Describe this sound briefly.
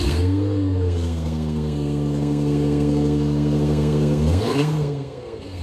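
Nissan GT-R R35's twin-turbo V6 starting through an Armytrix titanium valvetronic exhaust with straight pipes.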